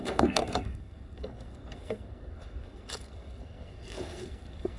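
Handling noise from working on car parts: a quick run of clicks and rattles in the first second, then a few scattered light clicks.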